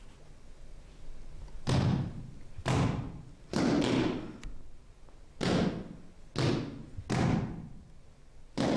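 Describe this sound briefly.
A series of about twenty heavy thuds at an irregular pace, each a sharp hit that trails quickly downward in pitch.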